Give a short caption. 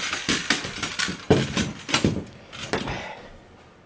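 Handling noise from a camera being fitted to a tripod: a run of clicks and knocks with rustling and scraping.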